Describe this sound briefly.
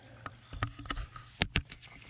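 Handling noise at a whitebait net: irregular knocks, clicks and rustles as the net's metal frame and mesh are moved about.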